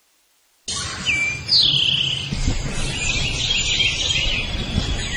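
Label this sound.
birds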